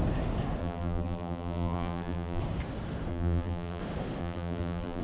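Wind buffeting the microphone over a steady wash of surf against jetty rocks.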